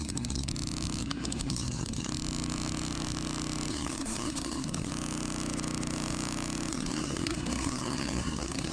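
Electric arc welding on a steel pipe fence joint: a steady crackling hiss from the arc over a constant low engine drone.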